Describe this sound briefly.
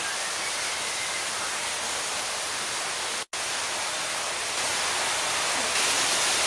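Steady rushing noise of a waterfall in a tropical bird house.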